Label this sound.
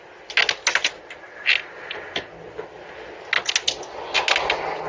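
pry tool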